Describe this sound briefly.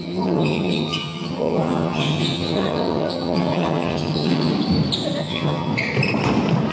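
Basketballs bouncing on a hardwood gym floor during play, with players' voices calling out indistinctly, echoing in a large hall.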